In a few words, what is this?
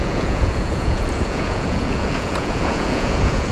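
waves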